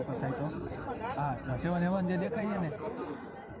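Speech only: a man talking, with people chattering around him.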